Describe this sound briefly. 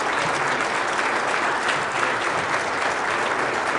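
A large audience applauding in a standing ovation.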